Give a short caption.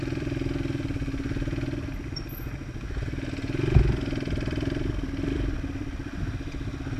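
Enduro dirt bike engines running on a rough trail: the near bike's engine hums steadily at low speed.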